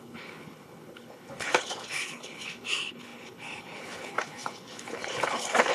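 A few sharp plastic clicks and knocks from a VTech Learning Walker baby push toy as a baby grips and pushes it, the loudest about one and a half seconds in.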